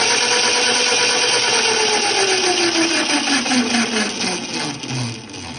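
Razor quad's upgraded 36 V 500 W electric motor spinning the raised rear axle through an 8 mm chain and sprockets. Its whine climbs quickly at the start, then slides steadily down in pitch over about four seconds and fades near the end. It is a stand test of the new 10-tooth/54-tooth gearing, and it runs out pretty good.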